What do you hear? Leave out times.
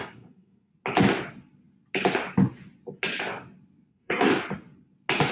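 Spoon folding oat flour into whipped egg whites in a plastic mixing bowl, each stroke scraping through the batter against the bowl.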